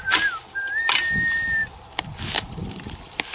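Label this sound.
hoe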